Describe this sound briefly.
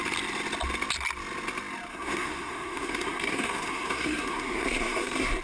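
Dirt bike engine revving up and down as it is ridden slowly through tight brush, the pitch rising and falling with each blip of the throttle. Sharp knocks and brushing noises come from grass, branches and rough ground hitting the bike.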